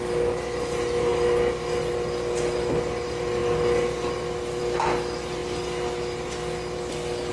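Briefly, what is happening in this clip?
Steady hum of aquarium equipment with the bubbling of an air stone in the tank.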